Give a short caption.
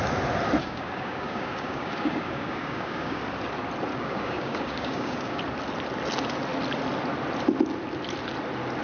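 Choppy bay water lapping against a kayak hull, steady throughout, with a few short knocks and splashes now and then.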